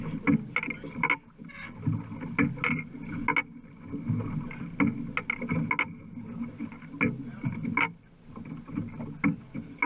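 A fishing boat under way: its engine runs steadily with a thin whine, and irregular sharp knocks and rattles of hull and gear come every second or so.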